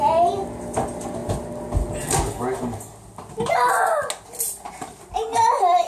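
Children's voices in short bursts of chatter, with a few sharp knocks between them.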